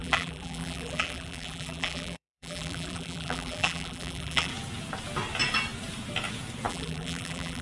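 Diced Chinese sausage and ginger sizzling in a little oil in a pan, stirred with a wooden spatula that scrapes and taps against the pan now and then. The sound cuts out completely for a moment a little under two and a half seconds in.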